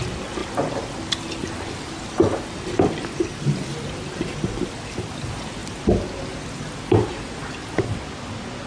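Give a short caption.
Wooden spatula stirring wet fermenting rice mash in a glass jar: irregular wet squelching and sloshing, with sharp clicks and knocks scattered through.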